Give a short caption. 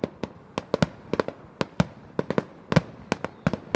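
Aerial fireworks shells bursting.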